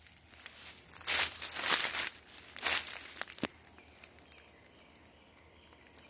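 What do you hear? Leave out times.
Footsteps crunching through dry leaf litter and pine needles, in two spells of several steps with a short pause between them, after a quiet start.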